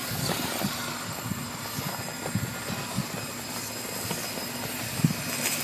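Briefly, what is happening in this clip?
Axial XR10 rock crawlers' small electric motors whining quietly as they creep over rocks, with occasional knocks as tyres and chassis bump against the stones.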